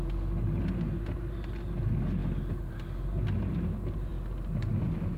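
Car engine running and tyres on a wet road, heard from inside the cabin: a steady low rumble with an even hum over it.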